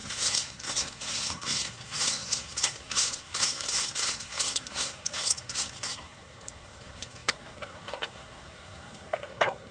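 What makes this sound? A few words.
stirring utensil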